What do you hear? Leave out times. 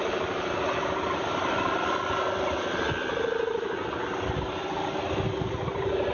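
Kite hummer (sendaren) on a flying kite, its bowed ribbon buzzing in the wind with a loud, steady drone whose pitch wavers up and down as the wind presses on it.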